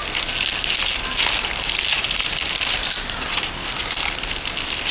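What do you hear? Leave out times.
Crepe paper crinkling and rustling in the hands as petals are wrapped around a wire stem to build up a paper rose, a steady rustle full of small crackles.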